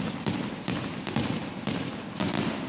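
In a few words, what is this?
fireworks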